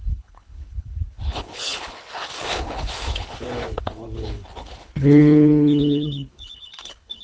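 A person's voice held on one long note, the loudest sound, after a shorter vocal sound, with low rumbling noise on the microphone before it. From about five and a half seconds in, a phone ringtone of short high beeps repeats about twice a second.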